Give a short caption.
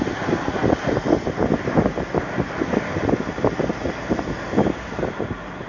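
Car driving along, its road and tyre noise heard from inside the cabin.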